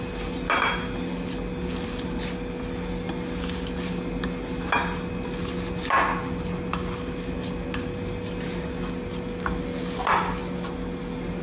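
A hand kneading mashed potato mixture in a ceramic bowl, with a few sharp knocks against the bowl, the loudest about six seconds in, over a steady low hum.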